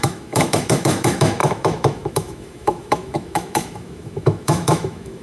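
A metal teaspoon clinking rapidly against a glass jar while honey is spooned out. The taps come about six a second at first, thin out, then come in a last short flurry near the end.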